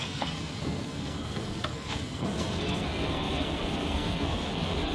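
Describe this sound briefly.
Steady mechanical rumble and hiss of flight-line machinery.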